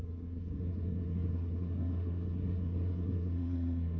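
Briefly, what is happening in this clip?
Dodge Charger engine starting.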